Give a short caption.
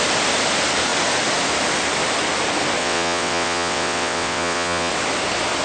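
Steady roar of a large waterfall and its rapids on the Mekong.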